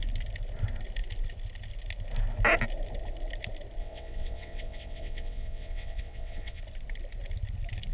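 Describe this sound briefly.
Muffled water noise heard underwater.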